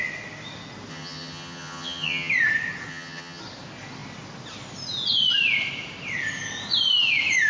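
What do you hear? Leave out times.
Birds calling: short notes that fall steeply in pitch, often two to four in quick succession.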